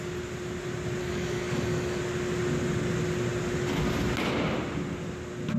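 A baseball smacking sharply into a catcher's mitt about four seconds in, the loudest sound, followed about a second and a half later by a duller thump, over a steady low hum.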